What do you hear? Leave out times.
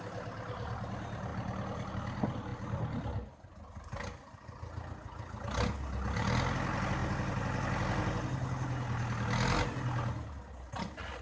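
Zetor 7245 tractor's four-cylinder diesel engine running and revving up in several long surges as the front loader digs into and lifts manure, with a few sharp knocks in between.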